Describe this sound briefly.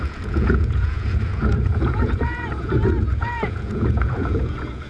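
Heavy wind buffeting the microphone over a coastal rowing boat under oars in choppy water.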